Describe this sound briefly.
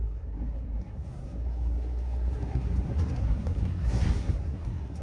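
Heavy vehicle engine running with a deep, steady rumble.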